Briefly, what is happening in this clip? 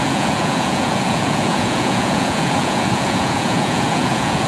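River rapids rushing over rocks, a steady, unbroken wash of water noise.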